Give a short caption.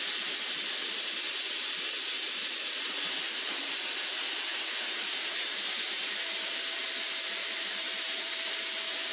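Fadal VMC-15XT CNC mill cutting round Delrin stock with a 1/16-inch carbide end mill spun at 20,000 rpm in a Lyndex 5:1 speed-increaser head: a steady loud hiss throughout.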